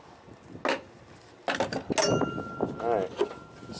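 Hand tools clinking and knocking against the metal of a riding lawn mower while a bolt is worked on: a single clink just under a second in, then a quick cluster of clanks about halfway through, followed by a faint thin tone that holds for a couple of seconds. A brief muttered voice comes in near the end.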